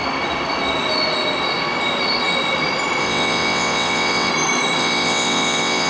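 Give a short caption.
Seoul Metro Line 3 electric train (set 3002, ten cars) pulling slowly into the platform as it slows to stop. A rumble runs under several steady high-pitched tones, and the sound grows louder as the train nears.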